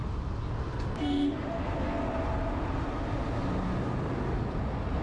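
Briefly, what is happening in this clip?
Suzuki Access scooter under way, its small engine running steadily beneath heavy wind and road noise on the microphone.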